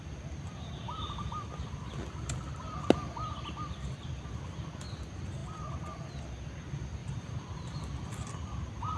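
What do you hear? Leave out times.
Wild birds chirping and calling over and over in the surrounding trees, over a faint steady high hiss, with a few sharp clicks from handling.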